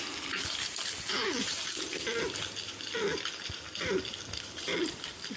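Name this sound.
porcupine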